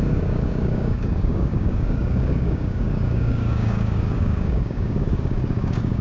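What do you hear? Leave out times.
Yamaha XSR 155's single-cylinder four-stroke engine running under way, heard through heavy wind rumble on a helmet-mounted microphone.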